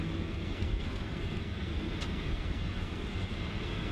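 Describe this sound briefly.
Cabin noise of a Boeing 737-800 taxiing: the steady low rumble of its CFM56-7B jet engines at low thrust mixed with the wheels rolling over the taxiway.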